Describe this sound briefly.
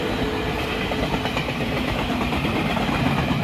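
A Chu-Kuang express passenger train passing at speed.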